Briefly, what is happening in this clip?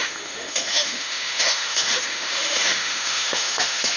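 A metal spatula stirring masala in a kadai, scraping and clicking against the pan many times, while the oil and spices sizzle over the wood fire.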